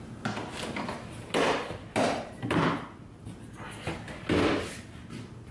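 Hard plastic clicks and knocks of center-console trim panels being handled and pressed into place. There are a few light clicks, then three loud knocks about half a second apart, and a fourth nearly two seconds later.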